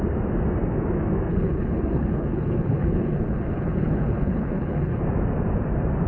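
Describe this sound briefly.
Go-kart engines running steadily as karts lap the track, a continuous drone.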